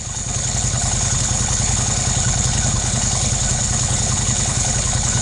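Air-cooled V-twin cruiser motorcycle engine idling with a steady, even pulse; it fades in over the first second.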